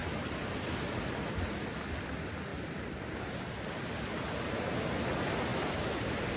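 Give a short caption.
Sea waves breaking on a beach.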